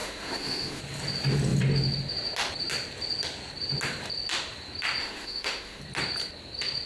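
Snap fasteners clicking shut, about a dozen sharp clicks over a few seconds, as a leather welding sleeve is snapped onto a work jacket. Under the clicks runs a steady, high-pitched chirping that pulses about twice a second.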